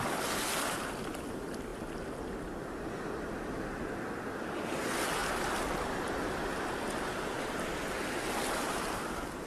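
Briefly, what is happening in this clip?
Sea water washing with wind noise on the microphone.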